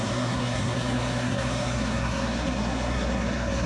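Stationary engine power unit of an irrigation well, running steadily at constant speed while driving the well pump through its driveshaft and gearhead.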